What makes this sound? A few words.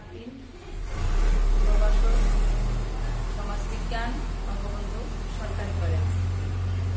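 rumble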